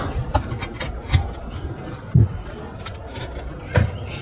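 Plastic clicks and knocks as the Tronsmart T6 Pro speaker's grille and housing are pressed back together by hand: a few sharp clicks and one louder dull thump about halfway through.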